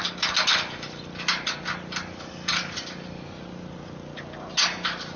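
Light clicks and taps of a support clamp being handled and fitted on an aluminum dock pole: several quick ones in the first second, a few more scattered after, and one sharper click near the end, over a steady low hum.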